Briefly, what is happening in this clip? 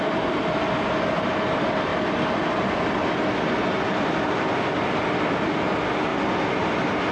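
A 1941 Axelson 14x30 gear-head engine lathe running steadily under power while turning a long bar of soft stock, which tends to tear rather than cut. The sound is an even mechanical rush with a few held tones.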